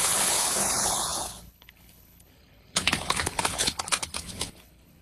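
Car tyre rolling onto and squashing bundles of coloured strips, a dense continuous crackle for about the first second and a half. About three seconds in, a rapid run of sharp pops and splashes for about a second and a half as the tyre rolls over water balloons and bursts them.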